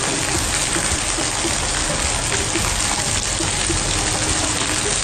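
Heavy tropical rain pouring onto a wet brick-paved yard: a dense, steady hiss of drops and splashes.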